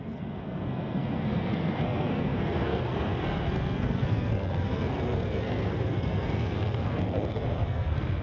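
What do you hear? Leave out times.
F-16 Fighting Falcon jet engine at high power during a takeoff.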